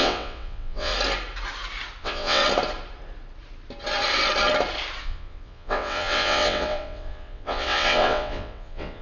budapest, tüzolto utca, cleaning the street from snow and ice
in the morning - a group of man cleaning the street from snow and ice
international city scapes and social ambiences